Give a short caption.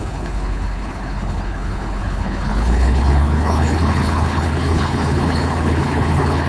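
LiuGong crawler bulldozer's diesel engine running steadily under load as the blade pushes rock and soil.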